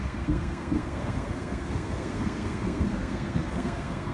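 Sydney's heritage Red Set F1, a red single-deck electric suburban train, rolling past close alongside the platform. Its wheels make a steady low rumble with a faint hum and irregular knocks.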